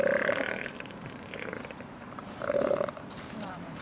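Southern elephant seals calling: two short, pulsing calls, the first lasting under a second right at the start and a shorter one a little under three seconds in.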